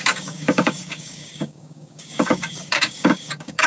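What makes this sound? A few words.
cordless drill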